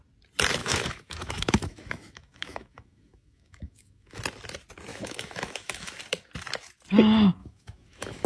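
Crinkling and rustling of a foil Doritos chip bag being handled, in two spells of crackly bursts. A short low vocal sound, the loudest moment, comes about six and a half seconds in.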